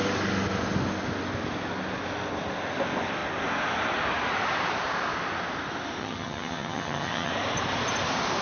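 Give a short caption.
Airbus A321 airliner's jet engines going by on landing.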